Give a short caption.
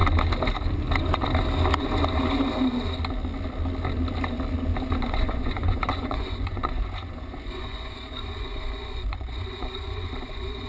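Riding noise from a mountain bike on a sandy dirt trail: wind rumbling on the handlebar camera's microphone, with the tyres and bike rattling over the rough ground.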